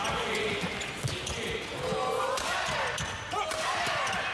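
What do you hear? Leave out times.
Badminton rally in an indoor arena: rackets strike the shuttlecock in a run of sharp cracks.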